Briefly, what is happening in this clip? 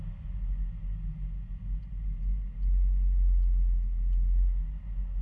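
A car driving slowly, heard from inside the cabin: a steady low rumble of engine and tyres.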